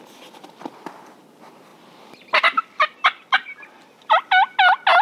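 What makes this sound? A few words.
turkey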